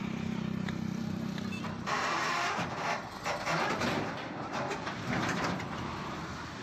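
Wheeled excavator's diesel engine running steadily under load, then from about one and a half seconds in several loud bursts of grinding, crunching metal as the wrecked truck is dragged.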